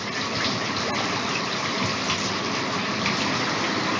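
Communal showers running, water spraying steadily from overhead shower heads onto the tiled floor and walls.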